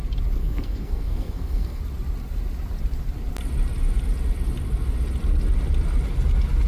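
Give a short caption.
Wind buffeting the microphone.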